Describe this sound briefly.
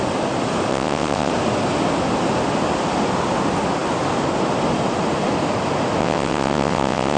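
Small sea waves washing and swirling over rocks in shallow water.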